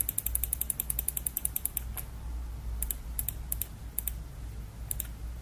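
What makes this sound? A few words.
computer mouse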